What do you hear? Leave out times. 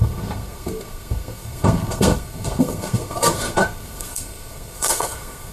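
Scattered clinks and knocks of plates and a spoon being handled during a meal.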